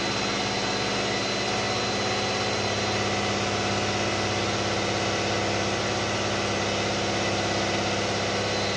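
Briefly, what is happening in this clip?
Electric mixer running with a steady motor hum, whipping cream.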